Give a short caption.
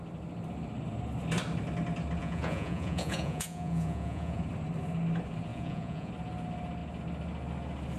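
A 1960s Fuller 33 kV on-load tap changer mechanism being run through its taps. A steady low mechanical hum with a faint, slowly falling whine swells and fades as the contact carriages travel along the screw shafts. Sharp clicks sound as the contacts switch.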